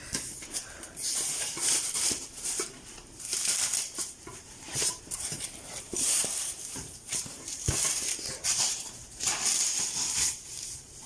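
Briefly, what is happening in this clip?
Rustling, scratching and irregular clicks of a curly wig's hair and cap being handled and rubbed against a foam mannequin head close to the microphone.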